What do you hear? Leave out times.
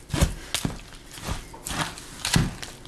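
A spoon stirring thawing frozen peaches in a plastic tub: irregular clicks and knocks of the spoon against the tub and the fruit.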